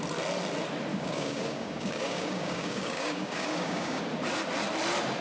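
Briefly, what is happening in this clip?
Monster truck engine revving hard, the throttle surging again and again as the truck drives and turns.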